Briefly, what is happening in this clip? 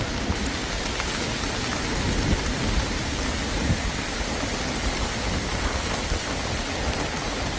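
Rain falling on wet stone paving, a steady hiss, over a low, unsteady rumble, with a couple of sharp clicks.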